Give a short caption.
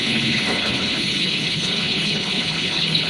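Steady rushing hiss from a TV episode's soundtrack, with faint steady tones and a low hum beneath it.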